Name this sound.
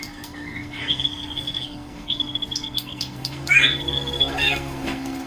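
transformer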